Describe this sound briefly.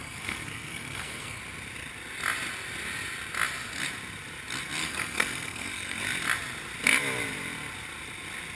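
Motocross bikes idling and revving at the starting gate.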